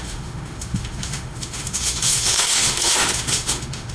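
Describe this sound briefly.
Panini Prizm retail trading-card packs being handled.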